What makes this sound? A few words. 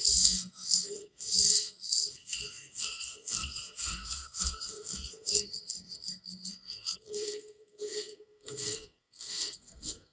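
scrubbing brush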